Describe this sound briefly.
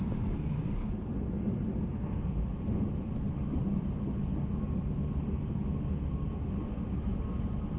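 Passenger train running, heard from inside the carriage: a steady rumble with a faint hum and a few light clicks.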